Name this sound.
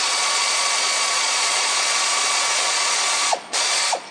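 power wrench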